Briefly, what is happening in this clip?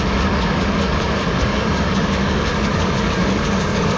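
Airbus H125 (AS350 B3e Esquilo) helicopter's Arriel 2D turboshaft engine and rotor running steadily.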